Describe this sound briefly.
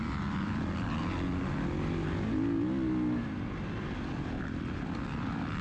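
Motocross dirt bike engine racing.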